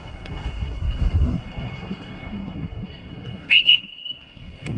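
A whistle blown about three and a half seconds in: a short rising chirp, two quick blasts and a brief held note, a warning to swimmers to keep away from the cliffs. Before it, low wind noise on the microphone.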